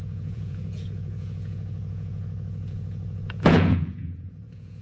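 An engine running steadily at idle, a low even hum. About two-thirds of the way in, one loud sudden rumbling thump cuts across it, and the hum then drops away.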